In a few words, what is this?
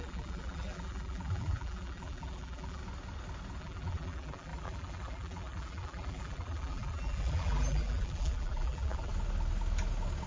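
vehicle engine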